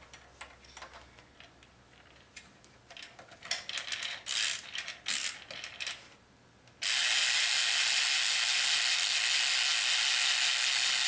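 Plastic handling clicks as Mr. Pop's head is pushed down into the tub and the timer button is pressed and turned. About six and a half seconds in, the game's mechanical timer is released and runs with a loud, fast, steady ratcheting clatter, counting down toward the moment the head pops up.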